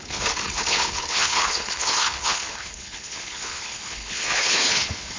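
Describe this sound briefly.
Thin plastic disposable glove crinkling and rustling in repeated swells as the gloved hand presses and arranges raw turkey cutlets in an air fryer basket.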